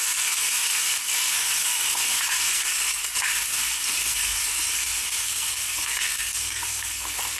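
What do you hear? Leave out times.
Ground masala paste poured into a pan of hot ghee with shallots and dried red chillies, sizzling steadily as it fries. A few sharp clicks and scrapes of the steel mixer jar and spoon against the pan.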